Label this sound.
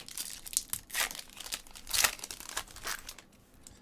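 card packaging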